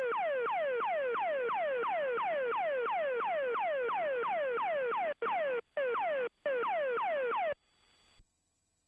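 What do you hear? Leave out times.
Emergency locator transmitter (ELT) distress tone heard over the aircraft radio on 121.5 MHz.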